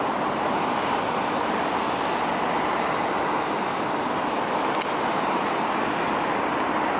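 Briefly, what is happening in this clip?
Street traffic: a steady wash of road noise.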